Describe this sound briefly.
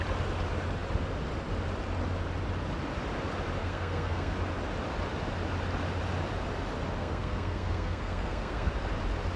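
Small ocean waves breaking and washing over a rock shelf, a steady surf wash, with wind on the microphone adding a low rumble.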